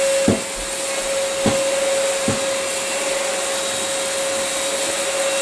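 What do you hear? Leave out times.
BlitzWolf BW-AR182 cordless stick vacuum running with a steady motor whine and rushing air as its floor brush is pushed over a carpet rug. There are a few sharp clicks along the way.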